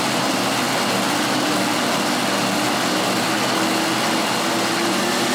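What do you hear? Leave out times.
Loud, steady engine noise from a pulling vehicle.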